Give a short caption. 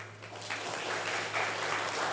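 An audience applauding, with many hands clapping.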